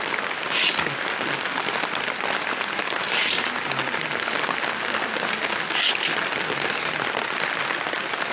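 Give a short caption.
Hand-lever sugarcane bud cutter chopping bud chips from a cane stalk.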